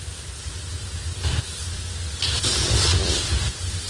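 Low, steady rumble on the courtroom microphone feed, with faint rustling from a little past halfway.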